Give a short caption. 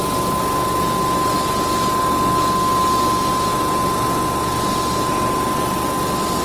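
Underfloor air compressor of a stopped Keihan electric train running steadily, with a steady high whine.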